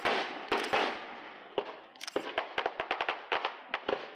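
Aerial fireworks shells bursting: a few heavy, echoing bangs, then a quick run of sharp crackling pops through the middle, and a few more bangs near the end.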